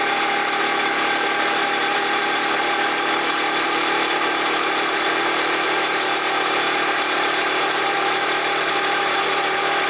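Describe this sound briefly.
Wilesco D28 toy steam engine running steadily under steam, its flywheel belt-driving a small 9-volt generator: a continuous mechanical running sound with several steady whining tones.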